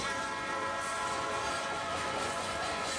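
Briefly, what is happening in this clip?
Canadian Pacific diesel freight locomotive blowing its multi-chime air horn in a series of long blasts at a grade crossing, with the diesel engine rumbling underneath.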